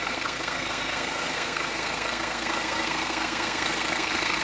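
Freshly rebuilt Hino J08E inline-six diesel engine idling steadily, running very smooth with no knocking.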